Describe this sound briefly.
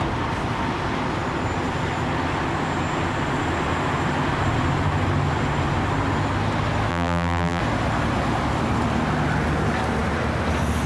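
Hitachi Zaxis 500LC excavator's diesel engine running steadily under load as it digs and swings, with the dump truck's diesel idling alongside.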